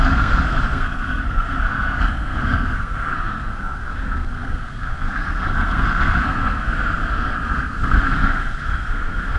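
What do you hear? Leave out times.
Wind rumbling over a moving camera's microphone during a slow downhill ski run, with a steady hiss of skis sliding on snow that swells and fades a little.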